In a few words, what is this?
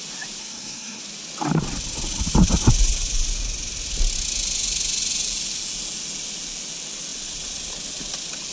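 insects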